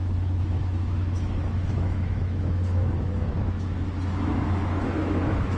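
Steady low machinery hum, with a wider haze of background noise getting louder about four and a half seconds in.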